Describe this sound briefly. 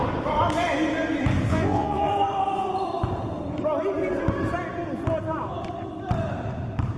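A basketball bouncing on a gym court floor in short repeated knocks, under steady, indistinct voices of players talking throughout.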